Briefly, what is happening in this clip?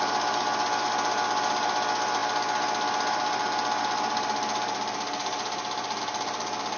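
Home-movie film projector running steadily, a continuous mechanical whirr with a steady whine.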